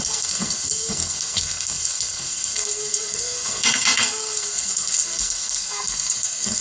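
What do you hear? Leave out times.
Gimmari (seaweed-wrapped glass-noodle rolls) sizzling and crackling in shallow oil in a frying pan.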